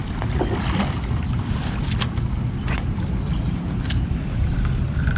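Steady low rumble of wind buffeting the microphone, with two sharp clicks about two and three seconds in.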